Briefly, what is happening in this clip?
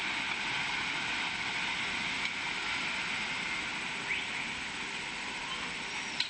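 Electric PCC streetcar running along the rails. Its steady running noise.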